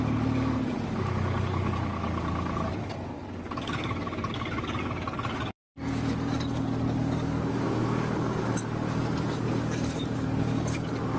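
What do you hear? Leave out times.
Swaraj 855 FE tractor's diesel engine running steadily under load, driving a rotavator through its PTO as the blades till the soil.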